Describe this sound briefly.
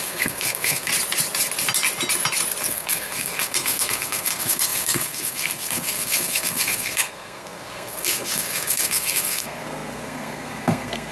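Silicone spatula stirring and scraping a thick miso dressing around a stainless steel bowl.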